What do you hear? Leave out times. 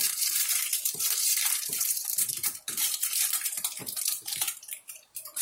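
Crinkling and scraping of a rolled stack of aluminium foil and plastic laminate sheets being shifted and pushed inside a PVC tube. It comes in irregular bursts.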